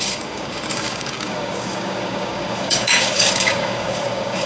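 Kitchen utensils and dishes clattering against each other, with a few sharp clinks about three seconds in, over a steady background hum.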